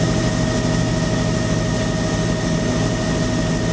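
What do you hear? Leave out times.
Aircraft engine running at a steady cruise, heard from inside the cabin as a constant loud drone with an unchanging pitch.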